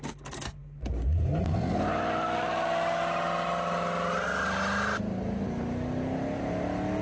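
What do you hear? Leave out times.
Ford Crown Victoria's 4.6-litre V8 engine accelerating.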